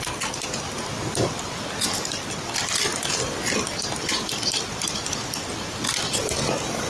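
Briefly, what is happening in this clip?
House sparrows pecking and cracking seed in a wooden feeder tray: irregular sharp clicks and ticks, sometimes several in quick succession.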